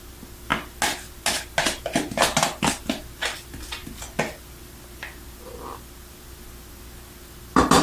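A spoon scraping and clicking against the inside of a plastic pitcher while thick hot-process soap batter is scooped out, a quick run of clicks for a few seconds, then two sharp knocks near the end.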